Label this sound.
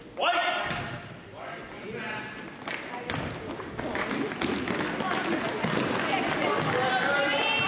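whistle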